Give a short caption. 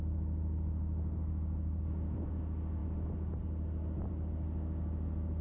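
Boat engine running at a steady speed, a constant low drone, with water rushing along the hull.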